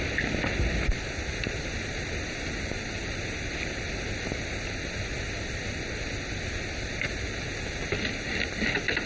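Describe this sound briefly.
Wood being worked with a hand tool.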